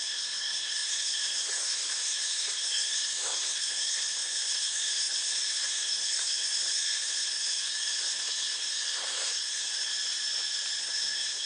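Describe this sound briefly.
Steady, high-pitched drone of forest insects.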